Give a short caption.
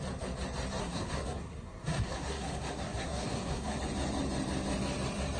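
Volvo EW205D wheeled excavator's diesel engine running steadily as the machine is loaded onto a truck bed.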